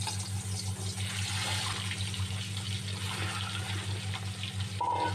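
Whole boiled eggs sizzling and bubbling in hot mustard oil in a steel kadhai, a steady frying hiss. A brief louder sound about four and a half seconds in.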